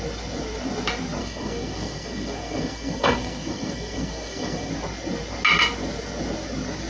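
Kitchen tongs clinking against a glass baking dish and a pot while marinated pork chops are lifted out: three separate clinks, the last a louder double one.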